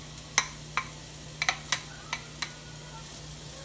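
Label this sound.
spatula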